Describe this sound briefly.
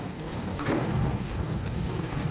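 Heavy house-moving trailer rolling onto timber blocking over a steady low engine hum.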